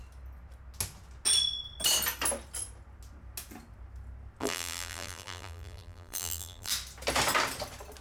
Field recording of the urban ecology collaborative project with John Grzinich organized by the Museum of Art in Lodz, S?awas and John experimenting with pieces of broken glass
4 April, 16:00